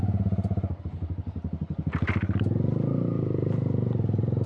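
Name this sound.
motorcycle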